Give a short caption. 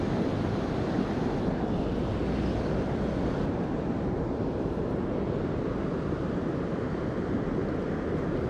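Steady rushing noise of wind buffeting the microphone over flowing river water, with no distinct events standing out.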